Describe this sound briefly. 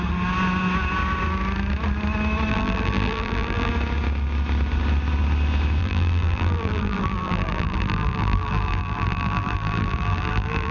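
IAME X30 125cc single-cylinder two-stroke kart engine at racing speed, its revs dropping into corners and climbing again under full throttle several times.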